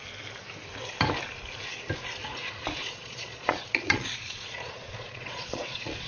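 Chicken breast strips sizzling in hot oil in a deep nonstick frying pan, stirred with a wooden spoon, with a few sharp knocks and scrapes of the spoon against the pan.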